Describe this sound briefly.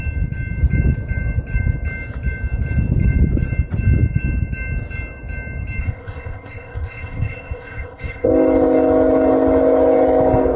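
Railroad crossing bells ringing with an even, steady beat while the approaching lead locomotive, a BNSF GE ES44C4, blows its horn for the crossing.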